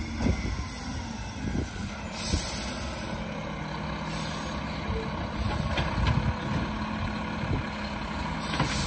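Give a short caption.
Mack LEU McNeilus Autoreach garbage truck's diesel engine running, with three short air-brake hisses and scattered knocks and clanks.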